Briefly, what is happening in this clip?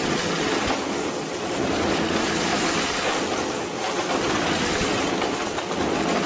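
Scattered clicks and short rattles of debris being tipped onto carpet.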